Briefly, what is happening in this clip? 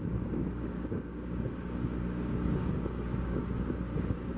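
Boat motor running steadily, with wind on the microphone.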